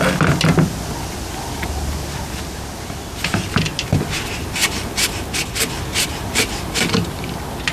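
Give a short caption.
Scattered clicks and short scrapes of metal hand tools, a flat screwdriver and long-nosed pliers, working at the cable-entry grommet in the housing of a 1972 Wolf Sapphire electric drill.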